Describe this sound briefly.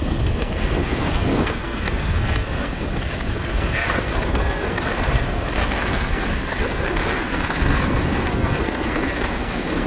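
Wind rushing over the microphone during a fast ski descent, with skis hissing and scraping on groomed snow.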